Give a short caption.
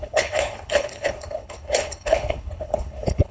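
Plastic wrap crinkling and tearing as it is pulled off a stainless steel sink basket strainer, mixed with scattered clicks and knocks of the parts being handled and set down.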